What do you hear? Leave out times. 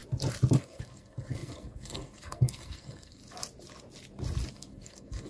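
Silicone spatula mashing and stirring boiled potatoes with herbs and spices in a glass bowl: soft, irregular squishing and scraping, with a few louder strokes.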